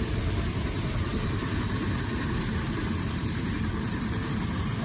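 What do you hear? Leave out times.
Reading & Northern 2102, a 4-8-4 steam locomotive, approaching at speed.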